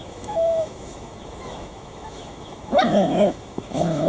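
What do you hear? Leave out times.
Italian greyhound puppies vocalizing.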